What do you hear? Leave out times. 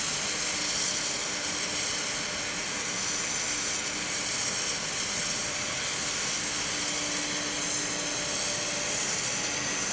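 Jet aircraft turbine running steadily on the apron: a loud, even rush with faint steady whine tones over it.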